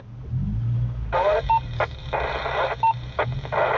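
Two-way radio traffic: bursts of crackling, garbled transmission, each closed by a short beep and a squelch tail. A low engine hum sits underneath.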